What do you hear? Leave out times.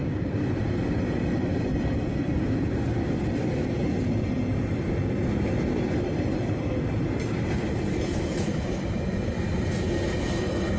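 Freight wagons of a passing train rolling by close at hand: a steady, loud rumble of steel wheels on the rails.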